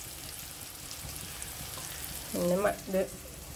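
Chopped onion and tomato sizzling in hot oil in a nonstick pan with chilli and turmeric powder, stirred with a spatula: a steady crackle of frying. A voice speaks briefly about two and a half seconds in.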